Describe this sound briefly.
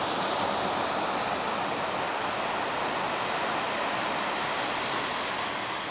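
Sea surf washing onto a sandy beach.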